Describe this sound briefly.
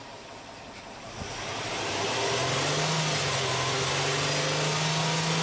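Subaru Impreza WRX's turbocharged flat-four boxer engine idling.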